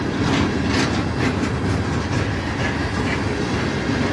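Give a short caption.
Freight train boxcars and covered hopper cars rolling past: a steady rumble of steel wheels on rail.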